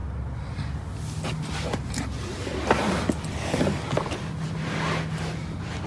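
Rustling and a few light knocks from a hand-held phone being moved close to a car's cloth seat and seatback, over a steady low hum. The sharpest knocks come about two and a half and three and a half seconds in.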